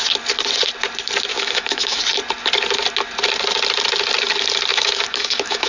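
A metal utensil stirring macaroni and cheese in an orange plastic microwave bowl: rapid, irregular clicking and scraping of metal against the plastic, several ticks a second, without a break.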